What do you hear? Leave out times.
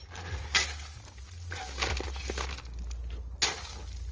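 Shovels digging into a pile of gravel and tipping it into a wheelbarrow: irregular gritty scrapes and clattering stones, stroke after stroke.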